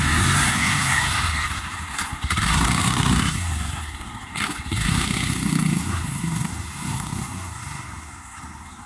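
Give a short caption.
Bajaj Pulsar 220F motorcycle's single-cylinder engine being ridden.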